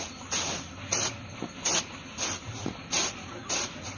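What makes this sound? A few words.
winnowing tray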